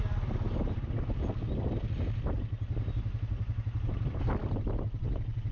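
A 4WD quad bike's engine running steadily at low speed, with a few knocks and rattles as the bike rolls over rough pasture.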